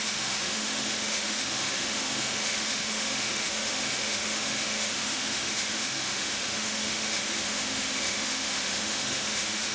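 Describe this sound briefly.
Industrial knitting machine running.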